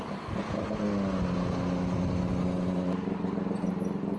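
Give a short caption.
Tuk-tuk engine running on the move.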